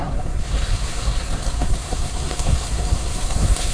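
Pancake batter sizzling in hot oil in a frying pan: a steady hiss with many small, irregular crackling pops.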